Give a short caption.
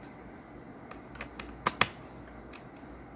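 Screwdriver clicking and scraping on the small metal screws of a laptop's CPU heatsink: scattered sharp ticks at irregular intervals, a few louder ones, over a faint steady low hum.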